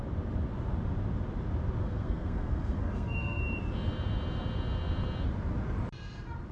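Steady low rumble inside a tram car. About two and a half seconds in, a short high steady tone sounds, followed by a layered high tone lasting about a second and a half.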